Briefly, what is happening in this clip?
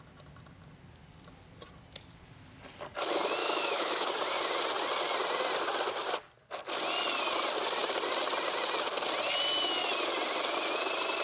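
Power drill with a Forstner bit boring a flat-bottomed cup hole into a solid wood column for a hidden hinge.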